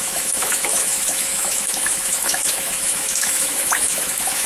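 Breaded potato pieces deep-frying in hot oil: a steady sizzle with many small scattered crackles and pops.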